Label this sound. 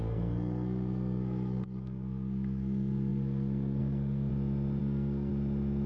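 boat motor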